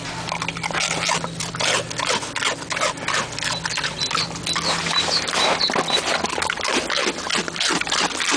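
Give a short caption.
A pig crunching and chewing hard, dry rusk (Zwieback): a dense, irregular run of sharp crunches that goes on throughout.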